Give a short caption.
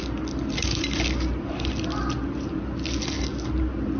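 Masala-coated fish pieces sizzling and crackling in shallow oil in a frying pan.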